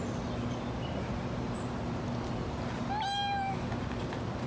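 A single short, high meow, about half a second long, a little over two and a half seconds in, rising briefly at its start and then holding steady.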